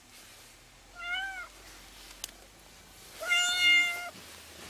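Domestic cat meowing twice. The first is a short call that rises and falls in pitch, about a second in. The second, about three and a half seconds in, is a longer, louder meow held on one steady pitch.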